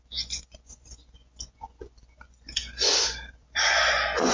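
A person breathing and making small mouth sounds close to the microphone: scattered faint clicks, then a short breath about three seconds in and a longer, louder one near the end.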